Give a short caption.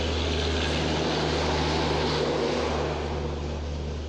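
A diesel locomotive hauls a double-decker passenger train into a station.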